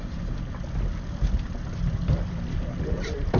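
Boat motor running steadily at trolling speed, a low rumble with wind and water noise, and two sharp knocks close together near the end.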